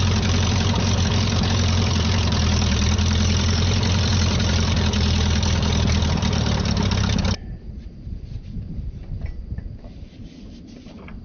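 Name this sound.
engine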